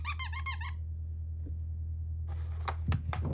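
Squeaker inside a plush dog toy squeezed by hand, giving a quick run of high-pitched squeaks in the first second. A few short clicks of handling follow in the last second and a half.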